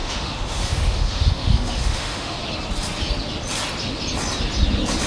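Outdoor ambience: scattered short bird chirps over a low rumble on the microphone, which swells twice.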